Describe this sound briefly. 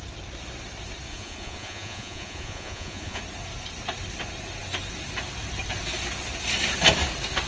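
Land Rover Defender crawling slowly over rocks off-road, its engine running low and steady and growing louder as it comes close.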